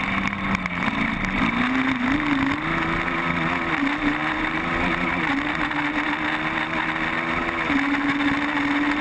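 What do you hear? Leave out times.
Sport quad bike (ATV) engine running under throttle on a dirt trail, its note rising and falling over and over as the rider accelerates and eases off, with steady engine and wind noise close on the mic.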